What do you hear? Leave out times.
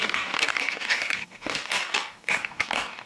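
Plastic bait bag crinkling and crackling in irregular bursts as a pack of soft-plastic fishing worms is opened and a worm is pulled out.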